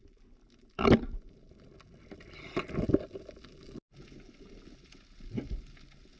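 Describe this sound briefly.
Underwater sound during a night spearfishing dive.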